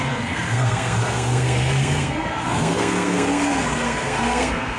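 Monster truck's supercharged V8 engine revving as the truck pulls away and drives onto the dirt course, its pitch rising and falling about halfway through.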